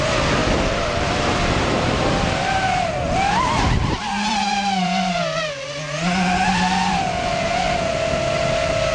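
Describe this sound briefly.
Brushless motors and propellers of a ZMR 250 racing quadcopter, recorded by the GoPro mounted on it: a loud, steady whine that swings up and down in pitch as the throttle changes during freestyle flight.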